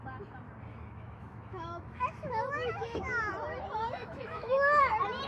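Young children's high-pitched voices calling out at play, gliding up and down in pitch; they start about one and a half seconds in after a quieter stretch and grow louder toward the end.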